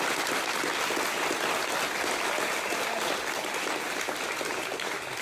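A roomful of people applauding, dense clapping that starts loud and dies down gradually.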